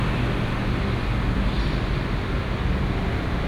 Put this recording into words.
Night street, Bird sound, Traffic sound